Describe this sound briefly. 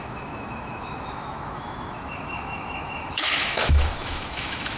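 Crossbow shot at a whitetail doe.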